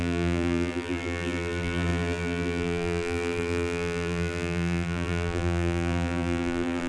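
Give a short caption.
BMW saloon race car's engine heard from inside the cockpit, pulling hard with its pitch climbing through the revs.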